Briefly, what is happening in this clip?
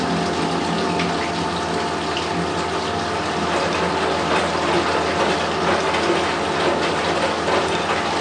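Miele Automatic 416 washing machine (1964) tumbling its load.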